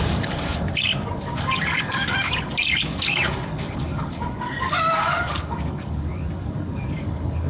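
Caged budgerigars chirping in short, scattered calls, the clearest about four and a half seconds in.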